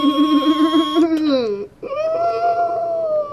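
A girl's long, high-pitched whine amid laughter: one wavering note that slides down and breaks off about two seconds in, then a second, higher note held and slowly falling.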